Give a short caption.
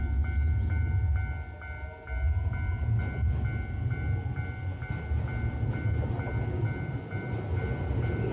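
Kintetsu 8A series electric train approaching and passing close by.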